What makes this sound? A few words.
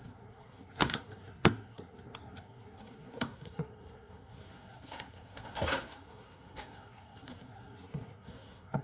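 toy train track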